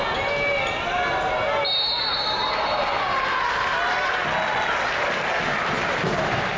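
Basketball game sound on a hardwood court: indistinct players' and crowd voices with the ball bouncing, and a short, high referee's whistle about one and a half seconds in.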